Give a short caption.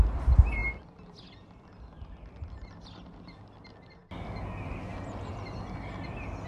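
Outdoor ambience with small birds chirping.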